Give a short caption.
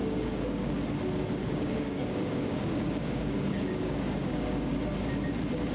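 Steady low rumble inside the cabin of a Boeing 777-300 airliner taxiing with its engines at idle.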